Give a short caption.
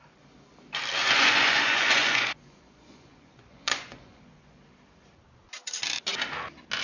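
3D-printed plastic toy log pieces clicking and knocking against each other and the table as they are snapped together by hand, in many irregular sharp clacks.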